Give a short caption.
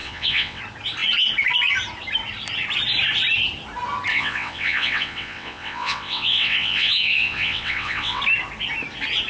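Red-whiskered bulbul singing.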